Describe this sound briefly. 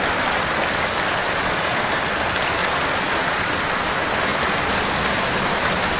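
Steady rain falling in an even hiss, with a few sharper drop hits standing out now and then.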